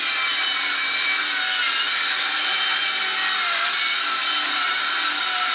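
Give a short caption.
Skil 18-volt cordless circular saw with a 5 3/8-inch blade ripping a long cut through 3/4-inch plywood: a loud, steady whine of blade through wood, its pitch wavering slightly, with the saw not bogging down.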